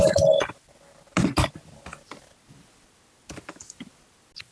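Computer keyboard keys clicking as text is typed, with a few clearer clicks in the first second and a half and then only faint, scattered key taps.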